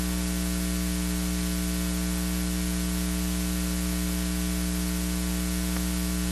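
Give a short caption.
Steady electrical mains hum with a faint hiss beneath it; nothing else is heard.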